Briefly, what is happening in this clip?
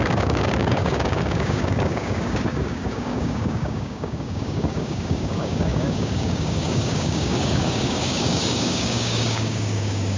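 Ranger bass boat running across the lake: wind buffets the microphone and water rushes along the hull over the hum of its outboard motor.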